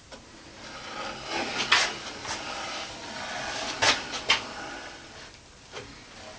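Wood glue being squeezed from a plastic glue bottle along the edges of a wooden frame: soft squirting and rubbing with a few sharp clicks and knocks of the bottle and hands on the wood, the loudest about one and a half and three and a half seconds in.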